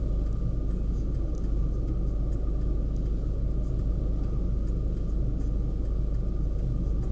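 A steady low rumble with a faint constant hum above it.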